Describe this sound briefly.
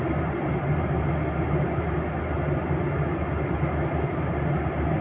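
Steady, low cabin drone of a Boeing 737-800 in flight, its CFM56-7B turbofan engines and the rushing airflow heard from inside the cabin.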